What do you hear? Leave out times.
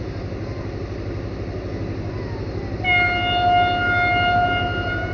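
Diesel locomotive horn sounding as the train approaches.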